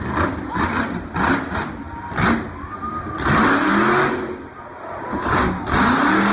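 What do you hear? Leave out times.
Monster truck engine revving hard several times, its pitch climbing and dropping with each burst of throttle over a continuous roar.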